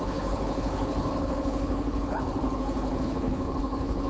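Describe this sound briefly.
An engine idling steadily, with an even low pulse and no change in speed.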